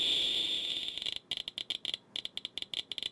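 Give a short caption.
Geiger counter (Radiation Alert Inspector EXP with pancake probe) clicking at the radium paint of an old luminous watch dial. The clicks come so fast, around 59,000 counts per minute, that they merge into a continuous high buzz.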